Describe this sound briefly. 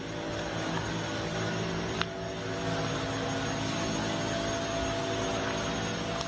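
A steady hum of several held tones over a faint hiss, with a few soft clicks.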